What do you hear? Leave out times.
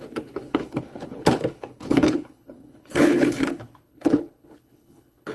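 Hands handling a flat iron's packaging.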